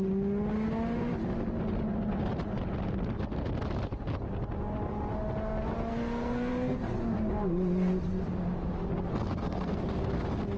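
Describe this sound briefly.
Built 2019 Subaru WRX STI's turbocharged flat-four engine under hard driving, heard from inside the cabin over steady road and wind noise.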